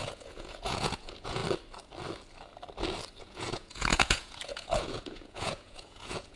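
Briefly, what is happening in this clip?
Close-miked biting and chewing of hard freezer frost: a dense, uneven run of sharp, crisp crunches.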